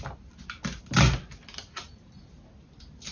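Sticky tape pulled and torn from a desk tape dispenser, with one sharp tear or knock about a second in, then a few faint taps and rustles of hands pressing the tape onto a paper pattern.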